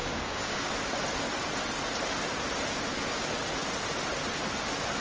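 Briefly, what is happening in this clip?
Steady rainfall, an even hiss of water with a few louder single drop hits now and then.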